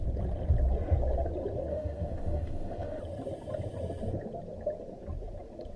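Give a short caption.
Scuba diver breathing through a regulator underwater.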